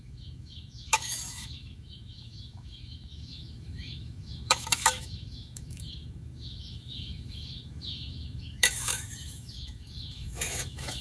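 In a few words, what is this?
spoon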